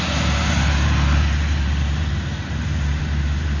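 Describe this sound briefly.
Steady low engine drone with a few held low tones.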